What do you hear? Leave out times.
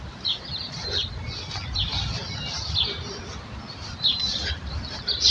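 Birds chirping and singing.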